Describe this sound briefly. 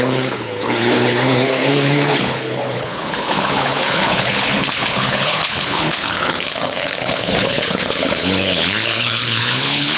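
Mitsubishi Lancer Evolution rally cars' turbocharged four-cylinder engines revving hard on a gravel stage. The pitch steps up and down through gear changes as the first car passes.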